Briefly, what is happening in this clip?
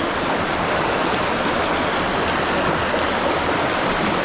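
Creek water rushing steadily through a shallow rapid.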